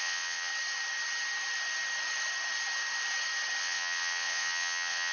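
Handheld sandblast gun in a blast cabinet, running as a steady hiss of air and abrasive with a thin, high steady whistle over it, stripping rust and old paint from a steel toy part.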